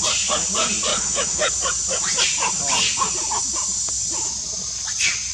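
Forest ambience: a steady high-pitched insect drone under a busy run of short animal calls, several a second.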